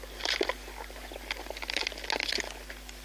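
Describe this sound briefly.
Spotted hyaena crunching and gnawing buffalo bones close up.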